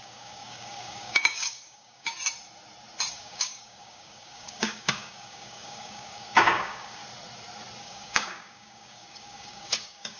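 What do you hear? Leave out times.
Ground beef and diced tomatoes sizzling in a stainless steel pan while a metal spoon stirs them.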